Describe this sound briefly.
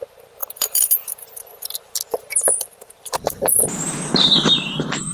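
Loose steel wheel bolts clinking and clicking as they are unscrewed by hand and handled.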